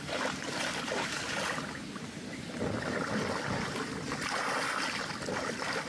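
Water splashing and sloshing in irregular bursts, swelling loudest a little past the middle.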